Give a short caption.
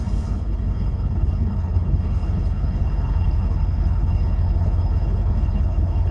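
Train rolling by close at hand: a steady, heavy rumble of wheels on rail, with a few brief high-pitched bursts.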